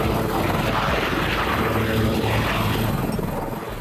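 Sikorsky S-61 helicopter's main rotor and turbine engines running at lift-off: a steady, heavy rotor and turbine noise that fades over the last second.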